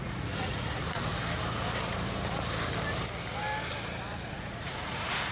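Low, steady rumble of wind on the camera microphone, with one sharp click about half a second in.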